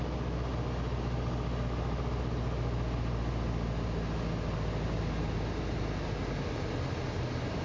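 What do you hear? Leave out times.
Piper Super Cub's engine and propeller with rushing wind, heard inside the cockpit on a landing approach.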